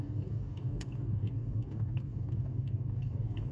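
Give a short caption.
Inside a moving car, a steady low drone from the engine and road.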